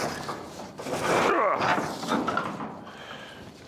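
A stiff, sheet-metal-clad barn door being dragged open, scraping and rattling, loudest about a second in and then dying away; the door is hard to open.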